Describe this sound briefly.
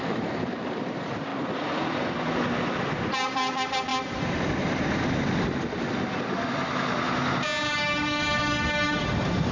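Truck air horns sounded several times.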